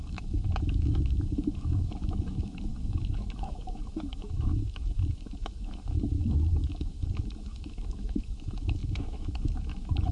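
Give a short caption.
Underwater ambience on a coral reef: an uneven low rumble of moving water with scattered sharp clicks and crackles.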